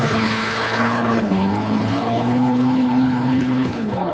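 Off-road tube-frame buggy's engine running at high revs as the buggy works through deep mud. The revs hold steady, dip about one and a half seconds in, climb back up and hold, then drop off near the end.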